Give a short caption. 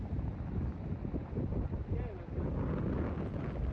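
Wind gusting on the microphone over a steady wash of breaking surf.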